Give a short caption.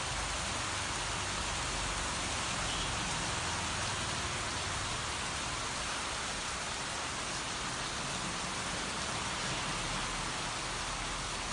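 Heavy rain pouring steadily onto paved ground and roofs: an even, unbroken hiss.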